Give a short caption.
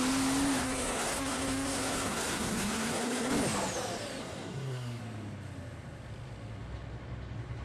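Super stock diesel pulling truck running hard under load.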